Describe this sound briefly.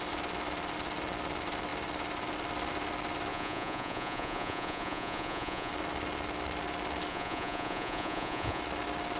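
8mm film projector running.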